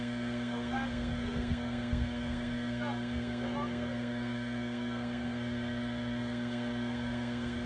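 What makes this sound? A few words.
generator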